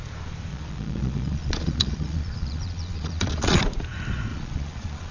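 Wind rumbling on the microphone, with a few sharp clicks and knocks and a louder rush of splashing about three seconds in, as a hooked bass is lifted from the water into a plastic fishing kayak.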